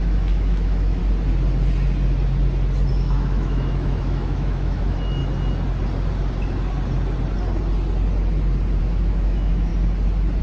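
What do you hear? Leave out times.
Steady low rumble of the background noise in a large, hard-surfaced station concourse.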